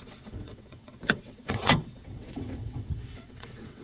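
Phillips screwdriver driving a screw into the plastic overhead console of a car, with scattered small knocks and sharp clicks of plastic and tool. The loudest click comes about two seconds in.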